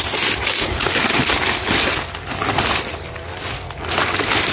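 Dry coconut fronds and dead leaves rustling and crackling as a gloved hand pushes in among them to take hold of a wire-mesh trap, in irregular crackles that ease off about three seconds in.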